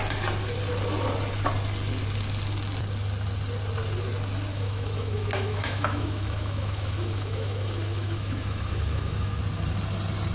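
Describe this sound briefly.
Egg masala sizzling gently in a non-stick kadai while a spatula stirs and scrapes through it.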